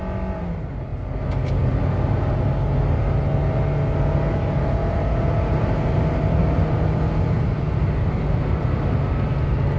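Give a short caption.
Perodua Myvi's 1.5-litre naturally aspirated four-cylinder engine at full throttle through its four-speed automatic, heard from inside the cabin.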